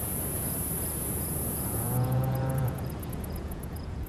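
Field insects such as crickets shrilling in one steady high-pitched drone, which breaks into rapid pulsed chirps about two seconds in. A faint low, drawn-out call sounds briefly in the middle.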